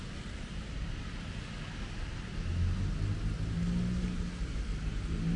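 Wet city street in light rain: a steady hiss of rain and tyres on wet pavement, with a vehicle's low engine hum coming in about two and a half seconds in and growing louder.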